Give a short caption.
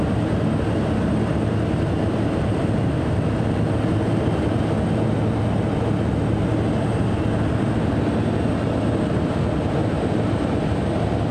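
Pilatus Porter's turboprop engine and propeller heard inside the cockpit on approach to land.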